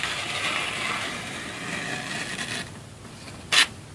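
The VG10 blade of a Boker Exskelibur folding knife slicing through a newspaper page: a faint, hardly audible papery hiss for nearly three seconds, then a brief sharp rustle of paper near the end. The quiet, clean slice is the sign of a freshly touched-up, very sharp edge.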